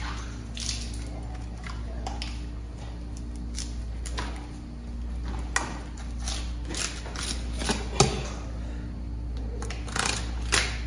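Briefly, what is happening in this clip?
Long tuna knife scraping and cutting along the backbone of a large bluefin tuna.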